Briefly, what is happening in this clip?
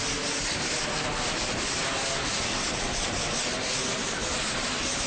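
Chalk scraping and scratching on a blackboard as words are written, with a steady background hiss.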